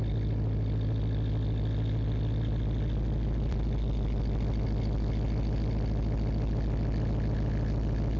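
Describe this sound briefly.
Modified 5.2 L Magnum V8 of a 1998 Jeep Grand Cherokee ZJ idling steadily while warming up after a cold start. It breathes through long-tube headers, with no catalytic converter and a 3-inch exhaust through a Flowmaster Super 44 muffler.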